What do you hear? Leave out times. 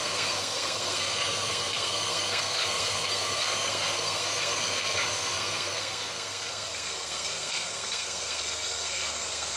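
Belt-driven plastic shredder with an electric motor running steadily, with scattered light clicks as plastic sheet is fed into it.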